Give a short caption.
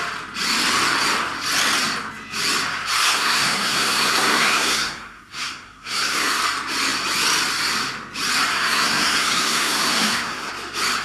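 Kyosho Mini-Z 1/28 RC car's small electric motor and gears whirring as it drives across a hardwood floor, dropping off briefly again and again as the throttle is eased and picked up.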